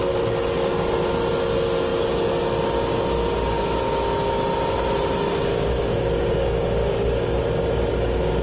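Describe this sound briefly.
Cordless drill spinning a flex-shaft drain-cleaning cable inside a kitchen sink drain pipe, switched on by wireless remote.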